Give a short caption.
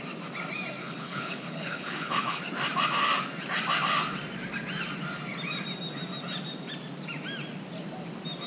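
Plain chachalacas calling in bouts of harsh, repeated calls.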